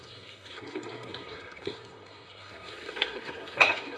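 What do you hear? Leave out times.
A thin stream of water from a water-purifier tap runs into a small plastic bottle.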